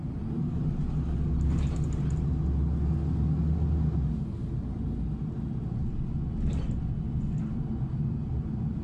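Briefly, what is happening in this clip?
Cabin noise of a moving LiAZ 5292.67 natural-gas city bus.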